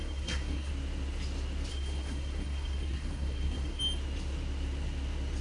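Isuzu Cubic city bus's V8 diesel engine running at a steady low rumble, heard from inside the bus, with no revving. A click comes shortly after the start and a short high beep about three and a half seconds in.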